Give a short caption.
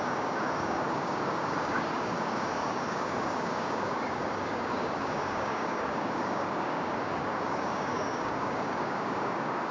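Steady outdoor background noise, an even hiss-like hum.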